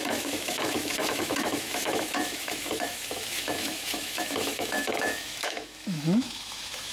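A tomato being grated on a flat metal hand grater, rasping strokes about three a second, stopping about five and a half seconds in.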